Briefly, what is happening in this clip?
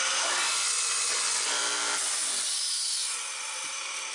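Hinge boring machine's 56C-frame electric motor driving its multi-spindle drill head as the bits bore a hinge cup hole and two screw holes into a plywood door panel.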